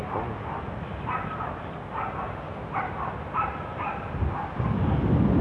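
A string of short, faint, pitched animal calls repeated every half second or so. From about four and a half seconds in, a low rumble of wind on the microphone joins them.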